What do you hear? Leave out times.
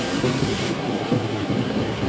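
A ratchet on a long extension loosening the cam-cap bolts on a KX250F's cylinder head, in bursts of rapid clicking.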